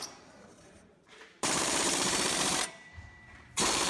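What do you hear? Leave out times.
Impact wrench hammering on a bolt in three bursts.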